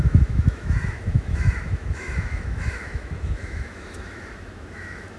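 Crows cawing in a series of short, hoarse calls, about two a second, over a low irregular rumble that dies down about three and a half seconds in.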